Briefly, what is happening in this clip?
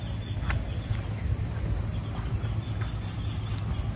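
Outdoor morning ambience: small birds chirping in short quick bursts over a steady high-pitched insect drone, with a low rumble underneath.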